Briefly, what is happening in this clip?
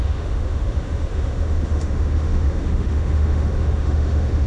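Scania S650's V8 diesel engine idling steadily, a deep even hum heard from inside the cab.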